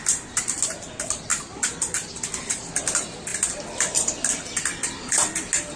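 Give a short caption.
Crisp panipuri shells crunching and cracking in quick, irregular bites from several eaters, with wet slurping and the odd clink of dishes.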